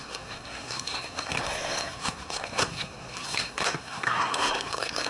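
Cardboard box and paper packaging rustling and crinkling, with scattered light clicks and scrapes as a small part is pushed back into the box. A louder cluster of scrapes comes about three and a half seconds in.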